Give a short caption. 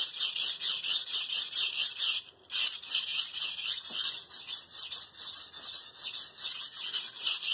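Steel santoku blade scraped back and forth across a wet Shapton Pro 320-grit whetstone in rapid, even strokes, grinding a dull edge on the coarse stone.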